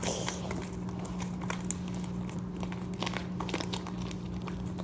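Sticky homemade fluffy slime being stretched and kneaded in bare hands, giving faint crackling and clicks as strands cling and pull apart, with one sharper click a little under two seconds in; the slime is still too sticky to come together. A steady low hum sits underneath.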